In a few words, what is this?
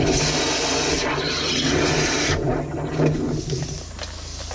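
drain jetter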